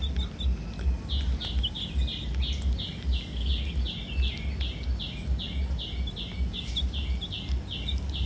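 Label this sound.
bird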